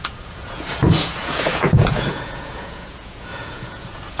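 Hobby-knife blade scraping and carving through hardened Sculptamold filler alongside a model rail, with a couple of light clicks, a scratchy hiss, and two knocks, the louder one about two seconds in.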